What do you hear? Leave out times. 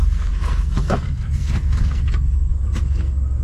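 Footsteps walking over dry grass in uneven, scattered steps, over a steady low rumble.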